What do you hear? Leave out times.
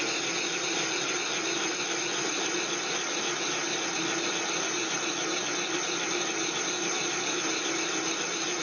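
1966 Colchester Bantam lathe running with a steady gear whine.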